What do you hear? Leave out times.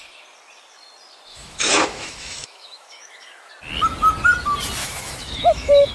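A small electric motor.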